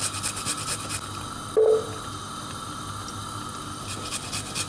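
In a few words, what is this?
grater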